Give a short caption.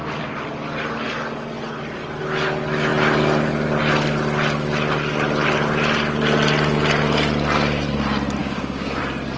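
VL Viima II biplane's seven-cylinder Siemens-Halske radial engine and propeller droning steadily in flight overhead.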